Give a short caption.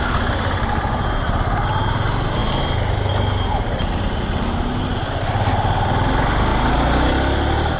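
Motorcycle on the move, heard from a helmet-mounted camera: engine and road noise under heavy wind buffeting on the microphone, with a low rumble that keeps swelling and easing.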